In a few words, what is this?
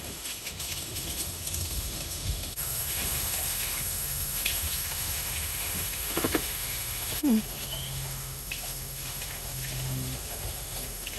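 tap water; knife chopping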